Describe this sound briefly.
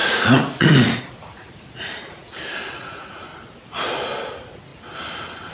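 A man breathing audibly while resting between sets of weight training.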